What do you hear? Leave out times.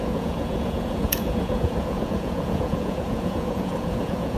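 Marelli 24/3 ceiling fan running at full speed, its motor and blades giving a steady whirring noise of moving air with a faint hum.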